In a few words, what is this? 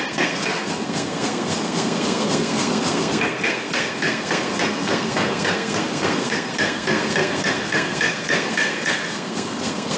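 forging hammer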